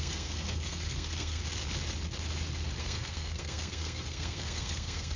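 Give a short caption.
Heavy rain pelting the car's windshield and roof, heard from inside the moving car, over a steady low drone from the car driving on the wet highway.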